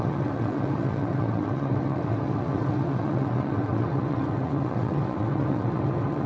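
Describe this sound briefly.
Boat engine running steadily at cruising speed, a constant low drone with a steady higher tone above it, over the wash of water and wind.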